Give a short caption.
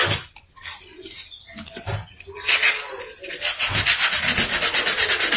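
Sandpaper rubbed by hand over a rusty steel horn plate, scrubbing the rust off down to bare steel.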